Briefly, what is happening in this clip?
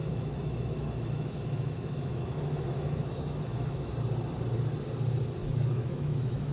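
Diesel-hauled freight train heard from far off: a steady low locomotive engine drone under the rumble of the wagons.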